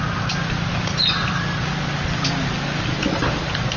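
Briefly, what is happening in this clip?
Outdoor ambience: a few short bird chirps and scattered small clicks over a steady low hum.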